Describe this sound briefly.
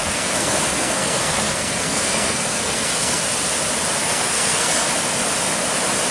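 Sea surf breaking and washing over the boulders at the foot of a rocky shoreline, a loud, steady rush of noise without breaks.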